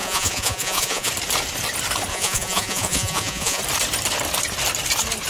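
Horse's hooves clip-clopping on the road, with the clatter of a horse-drawn carriage, heard from aboard the moving carriage.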